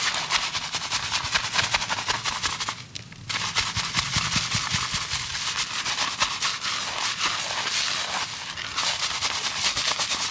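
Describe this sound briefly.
Fingers scrubbing shampoo lather through hair and scalp: fast, continuous crackling.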